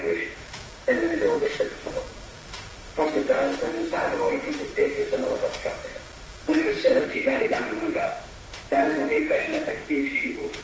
berlin, friedelstraße: das büro - the city, the country & me: looking tv
godard´s one plus one vs. das büro
the city, the country & me: september 2, 2010
Berlin, Germany, 2 September 2010, 02:27